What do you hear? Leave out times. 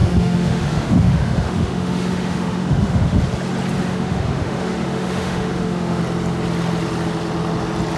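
Ski boat's inboard engine running with a steady low hum as it tows two water skiers across the lake, with wind noise on the microphone.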